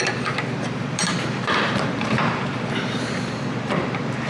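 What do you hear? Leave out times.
Irregular metallic clicks and clinks of a wrench working the nut on a bushing press tool's threaded rod, drawing a new press-fit subframe bushing into the subframe. A steady low hum runs underneath.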